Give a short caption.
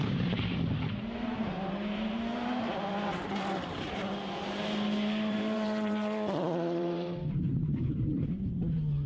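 Škoda Fabia R5 rally cars passing one after another on a special stage, their 1.6-litre turbocharged four-cylinder engines revving hard. The engine pitch climbs and drops again and again with quick gear changes, with a few stretches held at steady revs.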